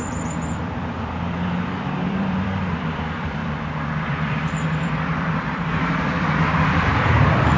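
Steady background road traffic noise, swelling for a couple of seconds near the end as a vehicle passes. Over it come three short runs of very high, thin, downslurred bird chips: one at the start, one midway and one near the end.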